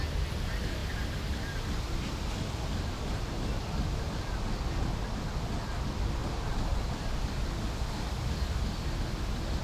"Valentino Park Friday afternoon summer soundwalk and soundscape 17 (3) months later in the time of COVID19": soundwalk & soundscape
Chapter CLXXXII of Ascolto il tuo cuore, città. I listen to your heart, city
Friday, August 27th, 2021. San Salvario district Turin, to Valentino park and back, long time after emergency disposition due to the epidemic of COVID19.
Start at 3:19 p.m. end at 4:12 p.m. duration of recording 52’51”
Walking to a bench on riverside where I stayed for few minutes.
As binaural recording is suggested headphones listening.
The entire path is associated with a synchronized GPS track recorded in the (kmz, kml, gpx) files downloadable here:
Similar paths:
10-Valentino Park at sunset soundwalk and soundscape
171-Valentino Park at sunset soundwalk and soundscape 14 months later
Piemonte, Italia